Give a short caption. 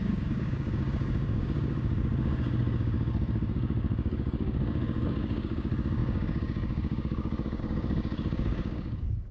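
Kawasaki KLX300R dirt bike's single-cylinder four-stroke engine heard up close from the handlebars, running at a steady cruising speed.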